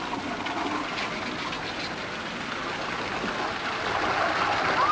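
A steady rushing, hissing noise like gushing water, growing gradually louder, with a wavering whistle-like tone starting right at the end.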